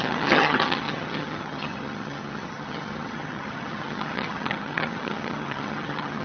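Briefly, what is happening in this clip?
Steady murmur of an arena crowd between points in a televised tennis match.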